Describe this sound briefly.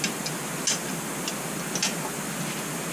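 Hand ratchet clicking as bolts are worked on the engine block's main caps: a few scattered metallic clicks and taps.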